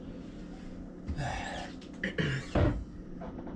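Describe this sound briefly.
A cooking pot being pulled out of a lower kitchen cabinet: cookware clattering and rummaging in the cupboard.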